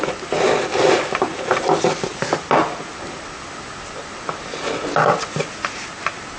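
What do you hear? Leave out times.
A leather belt being handled and uncoiled on a wooden table: a few sharp knocks and taps.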